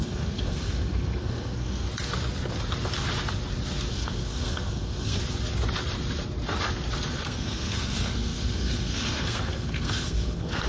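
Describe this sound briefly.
Plastic bags and trash rustling and shifting as they are handled inside a metal dumpster.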